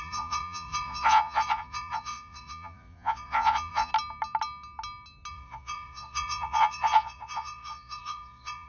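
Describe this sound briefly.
Bells clinking and ringing at the same few pitches in irregular clusters of strikes, with short pauses between clusters.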